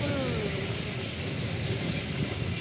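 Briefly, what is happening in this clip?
Coal-laden wagons of a long Babaranjang coal train rolling past close by.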